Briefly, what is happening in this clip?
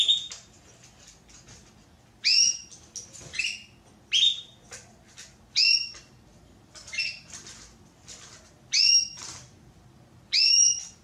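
Female domestic canary (Belgian canary) calling over and over to solicit mating.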